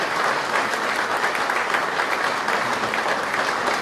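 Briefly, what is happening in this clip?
Large audience applauding: a long, steady round of many hands clapping.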